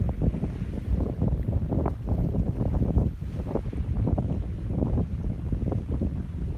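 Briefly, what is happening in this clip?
Wind buffeting the microphone: a rough low rumble that swells and drops in irregular gusts.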